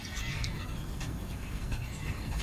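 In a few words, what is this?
animal calls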